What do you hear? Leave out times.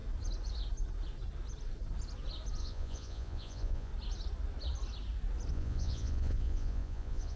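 Small birds chirping, a quick string of short high chirps throughout, over a steady low rumble.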